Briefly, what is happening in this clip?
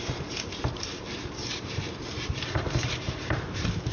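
Fillet knife separating a peacock bass fillet from its skin on a wooden cutting board: faint scraping and tearing, with scattered light clicks and taps.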